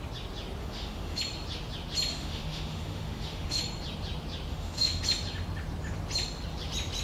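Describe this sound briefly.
A bird calling outdoors.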